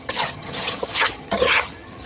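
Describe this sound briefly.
Metal ladle clinking and scraping against a metal pot as raw sliced beef is tossed with its seasonings.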